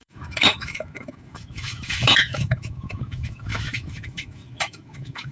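Scattered clinks, knocks and scrapes of cookware and utensils being handled, starting with a glass lid set on a pan; the loudest is a short scrape a little over one and a half seconds in.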